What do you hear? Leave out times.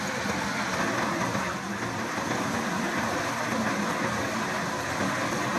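Compact track loader's diesel engine running steadily while its hydraulics drive a large hole-saw manhole cutter through asphalt.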